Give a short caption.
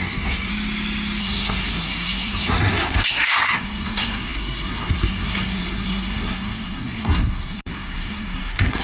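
Dennis Elite 6 bin lorry's engine running with the Terberg OmniDEL rear bin lift working hydraulically, as two wheelie bins are raised, tipped and lowered.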